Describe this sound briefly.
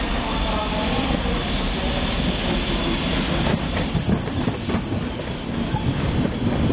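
A steam locomotive and its train of vintage carriages rolling slowly past with a steady rumble.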